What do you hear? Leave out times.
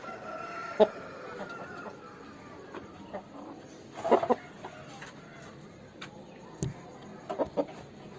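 Aseel chickens clucking.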